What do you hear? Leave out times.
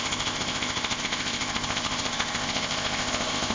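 Engine of a tracked rice-hauling cart running steadily under the load of its rice sacks.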